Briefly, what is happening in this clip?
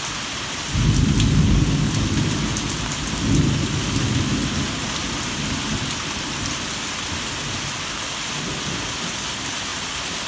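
Heavy rain falling steadily, with thunder rolling through it.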